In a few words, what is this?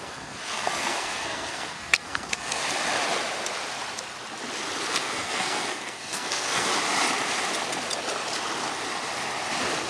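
waves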